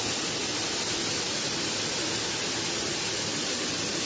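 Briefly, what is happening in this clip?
Pine nut shelling machine running: a loud, steady, even noise with no beat and no change in pitch.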